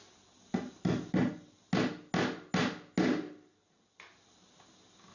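A hammer tapping small nails into a plywood board: eight quick, sharp blows, each with a short ring. One blow comes first, then a group of three about half a second in, then four more, ending a little after the halfway point.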